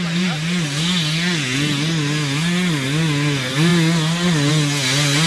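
Enduro dirt bike engine working under load on a steep wooded climb, its note rising and falling about twice a second as the rider blips the throttle.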